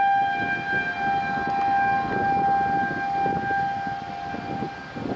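Outdoor tornado warning siren sounding one steady, held tone that eases off somewhat in the second half, with wind buffeting the microphone.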